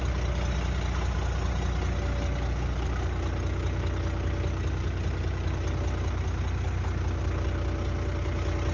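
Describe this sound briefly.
Caterpillar D6C crawler dozer's six-cylinder diesel engine running steadily and loud.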